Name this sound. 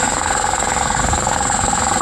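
machine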